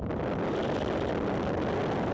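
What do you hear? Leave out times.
Loud, steady rush of freefall wind buffeting the camera's microphone.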